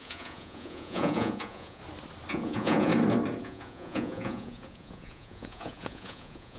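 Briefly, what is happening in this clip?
A wheelbarrow tipped to dump a load of leaves and weeds: rustling and scraping with knocks of the barrow, in several bursts.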